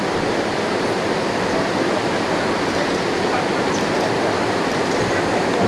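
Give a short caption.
River water pouring over a weir and churning through the whitewater chute below, a steady, even rush.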